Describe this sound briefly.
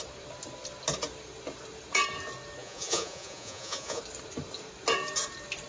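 Metal spoon clinking and scraping against a metal pot while fried pheni are turned in sugar syrup.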